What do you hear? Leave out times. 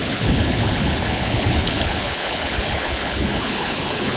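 Heavy downpour of rain hissing steadily, broken by thunder. Several rumbles and sharp claps come through it.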